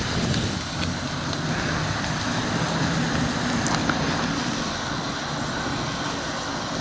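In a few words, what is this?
boat engine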